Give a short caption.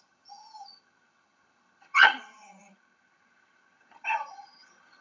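Keeshond puppy vocalizing to ask a cat to play.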